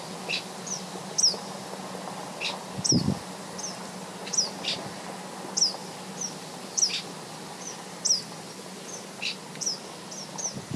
LA, USA - CicadaBirdDay
We spotted a white ibis and parked on Rookery Road for a couple of minutes. I recorded two moments on my cell phone during this time outside.
Breaux Bridge, LA, USA